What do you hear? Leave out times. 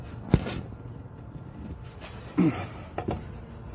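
Irregular light clicks and clinks, about a dozen scattered through, over a low steady hum: handling noise as the camera is moved about close against the car's engine-bay sheet metal and wiring.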